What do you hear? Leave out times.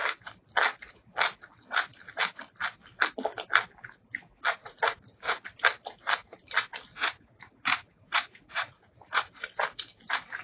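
Close-miked mouth sounds of a person chewing and biting soft, saucy food.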